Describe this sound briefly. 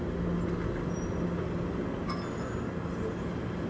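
SEPTA Kawasaki light-rail trolley rolling slowly past on street track, with a steady low hum of its running gear and equipment.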